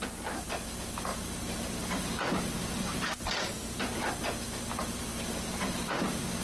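Handling noises of a long-handled shovel being grabbed and lifted: irregular light clicks and knocks, a few short scraping swishes, and a low thump near the end, over a faint steady hum.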